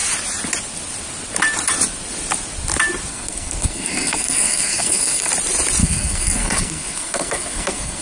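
Scattered sharp crackles and snaps, a dozen or so at irregular intervals, from a smouldering campfire with corn cobs roasting in its embers.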